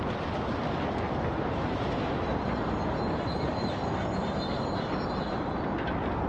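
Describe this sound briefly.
A high-reach demolition excavator works its hydraulic shear through a reinforced-concrete building. The heavy machine runs steadily under a constant crunching and grinding of breaking concrete and rebar.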